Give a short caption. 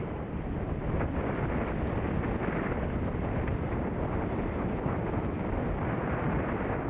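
Strong wind buffeting the microphone.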